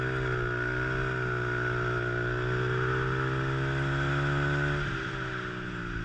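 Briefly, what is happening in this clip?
A three-wheeler ATC's engine heard on board at race pace on a dirt flat track. It is held at high revs.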